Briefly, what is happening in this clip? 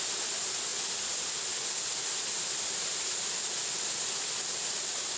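Steady, loud rush of fast-running water, even and unbroken throughout.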